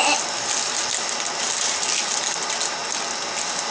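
A short laugh, then faint, uneven crinkling of plastic bags as small bagged toys are handled.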